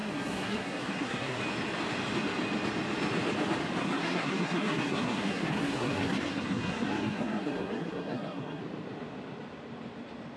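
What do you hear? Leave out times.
CSX intermodal freight train's cars, trailers on flatcars and double-stack containers, rolling past with a steady rumble of wheels on rail.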